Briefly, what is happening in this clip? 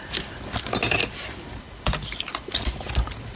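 Soft scattered clicks, taps and light rustles of small paper pieces and 3D foam adhesive pads being handled and pressed on a cutting mat.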